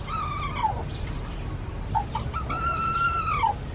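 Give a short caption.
Roosters crowing.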